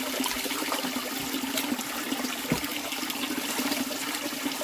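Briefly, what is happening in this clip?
Water from a hose pouring steadily into a plastic basin of water, with occasional knocks of a pot being washed.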